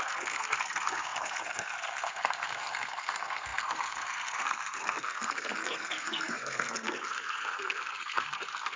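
Water from a submersible pump's PVC discharge pipe gushing and splashing steadily into a muddy pool. A new bore well is being flushed, still pumping out cloudy water.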